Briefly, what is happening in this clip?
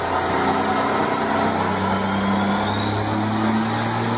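A car engine running fairly steadily, with a thin high whine that slowly rises in pitch.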